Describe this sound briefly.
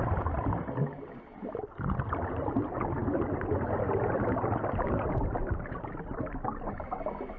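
Muffled underwater rushing and gurgling during a scuba drift dive, heard through the camera's waterproof housing: water and bubbles, loud and steady with a couple of brief dips.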